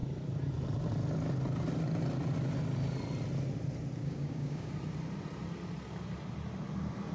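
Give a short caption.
Quarter midget race cars' small single-cylinder engines running at racing speed.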